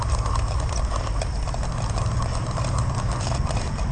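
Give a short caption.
Footsteps walking through grass, a steady patter of soft steps over a constant low rumble.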